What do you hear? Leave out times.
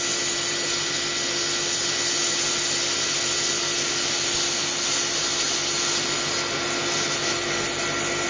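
Oxy-fuel gas cutting torch running steadily, its flame and cutting-oxygen jet hissing without a break as it cuts through a steel plate.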